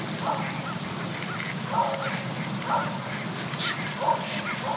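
Horse's hooves clip-clopping in a steady, faint rhythm.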